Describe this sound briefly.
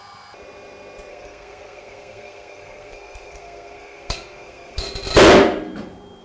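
Lloyd Instruments materials testing machine's crosshead drive whining steadily as it pulls seat-belt webbing.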